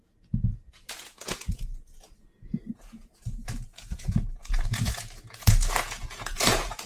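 Foil wrapper of a Panini Chronicles basketball card pack crinkling and tearing as it is picked up and ripped open, in irregular crackling bursts, loudest about five and a half to six and a half seconds in.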